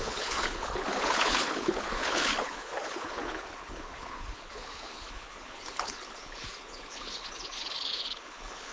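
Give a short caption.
Water sloshing and swishing as someone wades through a shallow river.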